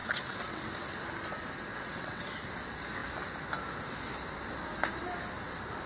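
A perforated steel spatula scraping and tapping around a black iron kadai, stirring grated coconut, dried red chillies and curry leaves as they roast to brown for sambar masala. Irregular short scrapes come about every half second to a second over a steady high hiss.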